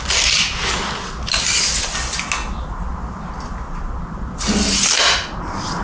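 Steel tape measure being pulled out and let back in: three short rasping runs with sharp clicks, the last and loudest about five seconds in.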